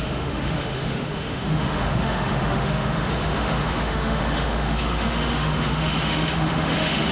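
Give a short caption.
Passenger train carriage heard from inside: a steady low drone with running rumble and light rattles.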